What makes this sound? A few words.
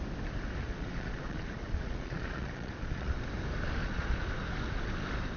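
sailboat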